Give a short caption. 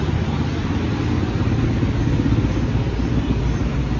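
Steady low outdoor rumble with no distinct events, the kind made by wind on a phone microphone or by distant traffic.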